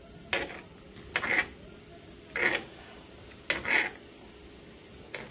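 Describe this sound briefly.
Kitchen knife slicing smoked turkey sausage on a glass cutting board.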